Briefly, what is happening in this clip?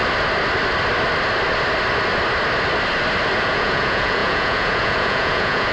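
Radio static.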